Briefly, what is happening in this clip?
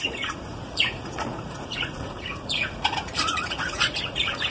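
A flock of budgerigars chattering, with a steady stream of short, quick chirps and warbles.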